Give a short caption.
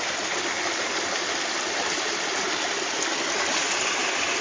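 Shallow forest stream rushing steadily over rocks and through a narrow chute between boulders.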